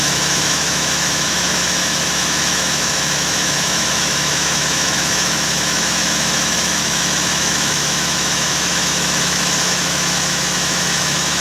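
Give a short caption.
Zlin Savage light aircraft's engine and propeller running steadily in flight, heard from inside the cockpit.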